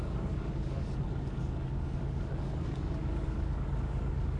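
Fishing boat's engine running steadily: a constant low drone with no change in pitch or level.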